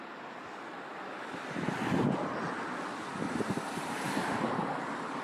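Wind gusts buffeting the microphone, with a couple of heavy thumps, over the rumble of a diesel freight train heading away down the line.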